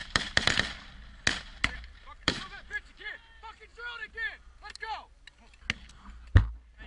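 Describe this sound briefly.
Small-arms fire: single rifle shots and machine-gun bursts at irregular intervals.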